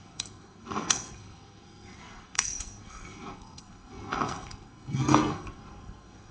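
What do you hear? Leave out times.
Large scissors snipping through paper.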